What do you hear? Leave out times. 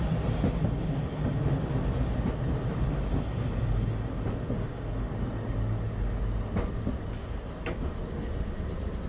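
Nagasaki Electric Tramway streetcar running along its street track, heard from inside the car: a steady low rumble of wheels on rail.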